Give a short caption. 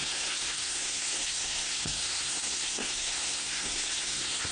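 Steady hiss of falling water from a thin waterfall spilling over a rock overhang, with scattered light footsteps on stone steps.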